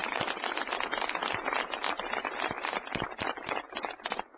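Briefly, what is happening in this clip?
Crowd applauding.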